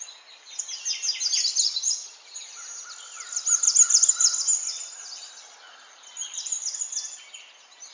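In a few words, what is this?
bird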